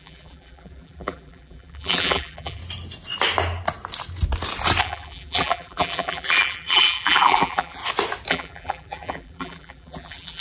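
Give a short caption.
Soft modelling clay being squeezed, stretched and pulled apart by hand, giving irregular crackling, tearing snaps.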